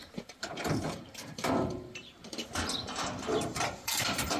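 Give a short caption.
Knocks and clattering from a loaded pickup's bed and tailgate being handled.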